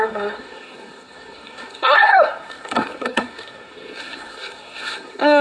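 A high voice gives a short exclamation that rises and then falls in pitch. About half a second later come two sharp clicks of plastic toy parts being handled. A held voiced sound begins near the end.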